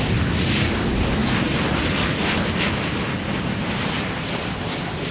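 Boeing 787-9's GEnx-1B jet engines at reverse thrust on the landing rollout: a loud, steady rushing jet noise that has swelled up just before and holds, with a thin high whine coming in near the end.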